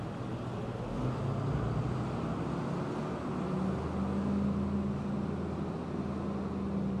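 Farm tractor's diesel engine running steadily as it pulls away with an empty trailer, its note rising slightly about one and a half seconds in.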